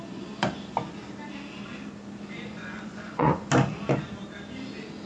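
Light knocks and clinks of kitchenware, a plastic blender jug and a drinking glass being handled on a table. Two small knocks come about half a second in, then three louder ones about three seconds in, over a faint steady hum.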